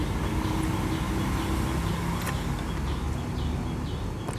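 Steady low rumble of a motor engine running, with a few light clicks.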